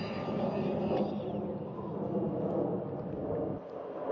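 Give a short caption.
80mm electric ducted fan of an RC F-86 jet.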